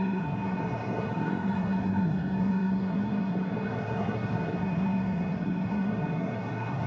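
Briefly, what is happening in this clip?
Fokker 100's rear-mounted Rolls-Royce Tay turbofan running at climb power after takeoff, heard from inside the cabin next to the engine: a steady deep hum under a set of steady high whining tones.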